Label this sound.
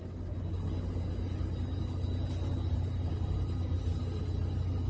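rumble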